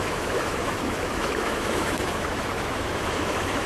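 Stream water flowing with a steady, even rush.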